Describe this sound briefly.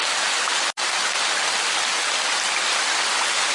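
Heavy rain falling steadily: a dense, even hiss with scattered sharper drop hits.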